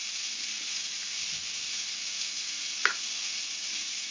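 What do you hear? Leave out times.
Shrimp, bell peppers and onions sizzling steadily in a hot nonstick frying pan, with a few separate light clicks of the spatula against the pan.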